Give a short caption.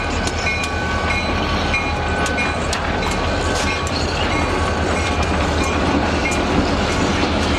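Two EMD SD40-type diesel locomotives running light at slow speed. There is a steady engine rumble, with a high whine held over it and wheels clicking over the rail joints.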